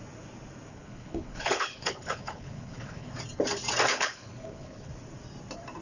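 Glass saucepan lid clattering and clinking against the metal pot as it is handled and set on, in three short bursts of knocks.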